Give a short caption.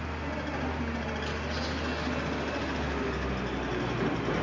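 Diesel power unit of a track-laying gantry crane for concrete railway sleepers, running with a steady low hum.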